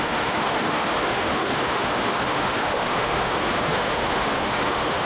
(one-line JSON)
{"title": "柳川, West Dist., Taichung City - Flow sound", "date": "2016-09-06 14:55:00", "description": "The sound of the river, Flow sound\nZoom H2n MS+XY", "latitude": "24.14", "longitude": "120.67", "altitude": "77", "timezone": "Asia/Taipei"}